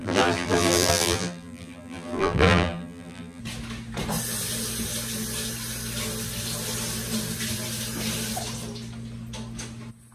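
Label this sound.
water tap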